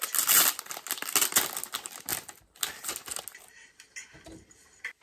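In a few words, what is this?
plastic bag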